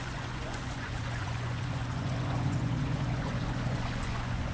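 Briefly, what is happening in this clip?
A motor running steadily with a low, even hum that swells slightly a few times.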